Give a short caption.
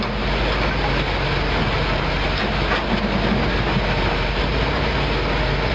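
Kobelco SK200 hydraulic excavator's diesel engine running as the machine swings and works on a rock pile.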